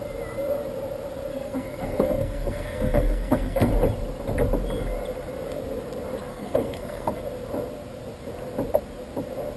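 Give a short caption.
Knocks and clicks against a plastic kayak hull as a small pike is reeled in and lifted aboard by hand.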